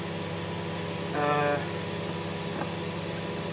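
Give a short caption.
Steady low mechanical hum of a running kitchen appliance.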